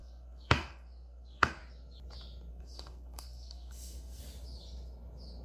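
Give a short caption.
Small birds chirping in quick, repeated short notes, with sharp knocks of kitchen utensils.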